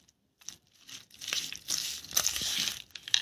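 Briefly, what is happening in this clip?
Metal spoon stirring and scraping a chana (chickpea) salad in a stainless steel bowl, the chickpeas and chopped vegetables shifting against the steel.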